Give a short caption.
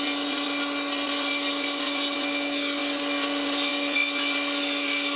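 Table saw running at speed with a steady hum while 3/4-inch plywood is ripped lengthwise.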